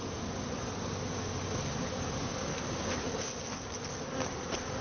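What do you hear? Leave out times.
Honey bees buzzing steadily as worker bees fly around and crawl onto a queen cage held close to the camera.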